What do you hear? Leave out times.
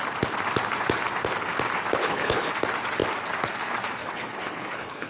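Audience applauding.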